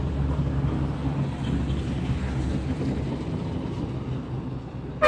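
A vehicle horn toots once, briefly and loudly, near the end, over a steady low rumble.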